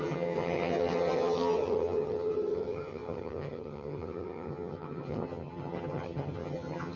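Supercars V8 race car engines. One engine note rises and then falls about one and a half seconds in as a car passes. From about four and a half seconds in there is a rougher, uneven engine sound as cars roll slowly down the pit lane.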